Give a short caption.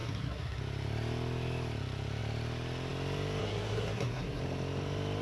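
Motorcycle engine heard from an onboard camera while riding.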